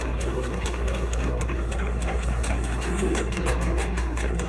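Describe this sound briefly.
Long-arm quilting machine running and stitching.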